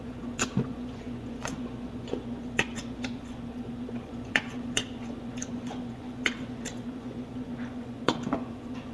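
Close-up eating sounds: irregular sharp crunches and mouth clicks of people chewing food, about a dozen spread through, over a faint steady hum.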